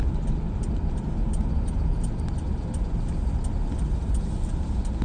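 Car cabin noise while driving on a wet road: a steady low rumble of engine and tyres, with scattered faint ticks.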